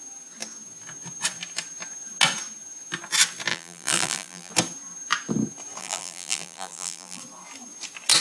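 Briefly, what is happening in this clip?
Irregular clicks, taps and plastic snaps as a screwdriver and fingers pry at an opened ASUS CD-ROM drive's plastic frame and metal chassis.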